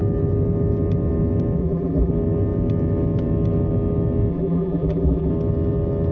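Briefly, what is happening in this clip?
Airbus A320's jet engines at takeoff power during the takeoff roll, heard inside the cabin: a loud, steady rumble with a strong whine held at one pitch. A few faint clicks are heard through it.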